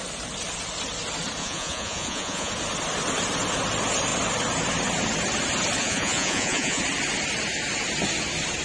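Traffic on a rain-wet road: a steady hiss of tyres on water over a low engine hum, swelling toward the middle and easing off near the end.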